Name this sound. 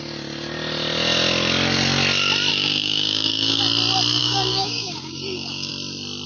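vehicle engine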